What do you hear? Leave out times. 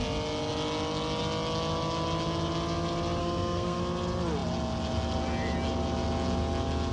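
Nissan VQ37 3.7-litre V6 engines at full throttle in a roll race, revs climbing steadily with a drop in pitch at each upshift.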